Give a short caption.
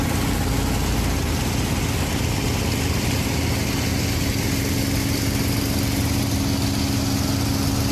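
Small petrol engine of a portable dewatering pump running steadily at constant speed, with water gushing from its discharge hose.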